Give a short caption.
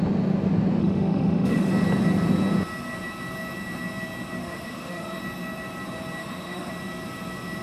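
Jet airliner noise on the apron.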